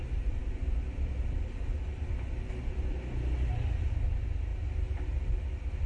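Steady low rumbling background noise that wavers in level, with no distinct events.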